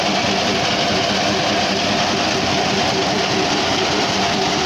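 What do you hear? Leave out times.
Tractor engine running steadily under load, driving a front-mounted reaper that cuts standing wheat.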